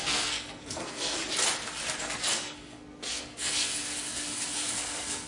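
Thin plastic grocery bags and packaging rustling and crinkling as items are handled and taken out of them: scattered crinkles at first, then a denser continuous rustle from about three seconds in.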